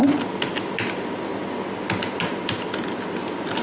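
Typing on a computer keyboard: scattered key clicks in small, irregular clusters.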